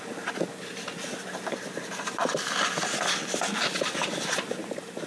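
Handling of a paper picture book: light taps and clicks as it is moved, a sharp click about two seconds in, then a couple of seconds of paper rustling and rubbing as pages are turned.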